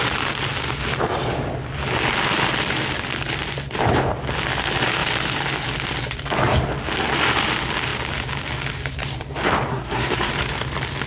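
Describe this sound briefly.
Bare hands squeezing and crumbling dry, powdery reformed grey dirt: a steady gritty crunching and hiss of falling grains, with a few louder crunches.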